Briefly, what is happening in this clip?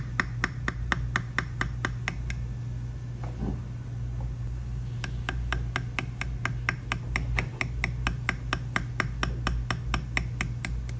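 Jeweller's hammer handpiece tapping its setting tip against a gold pendant during diamond pavé setting.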